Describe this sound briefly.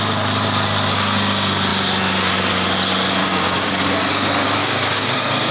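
Farm tractor's diesel engine at full throttle pulling a weight-transfer sled.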